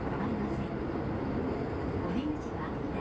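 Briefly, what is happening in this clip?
Interior running noise of a Keisei 3000-series electric train at speed: a loud, steady rumble of wheels on rail and running gear, heard from inside the passenger car.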